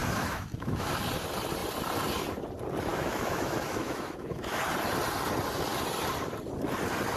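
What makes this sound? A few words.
wind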